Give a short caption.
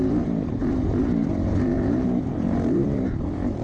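Yamaha YZ450F's 450 cc single-cylinder four-stroke engine, heard from on board, running hard at high revs. Its pitch rises and falls over and over as the throttle is worked through the gears.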